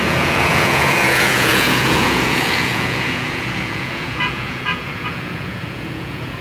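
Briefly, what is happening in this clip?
Road traffic: engines of passing vehicles swelling and fading.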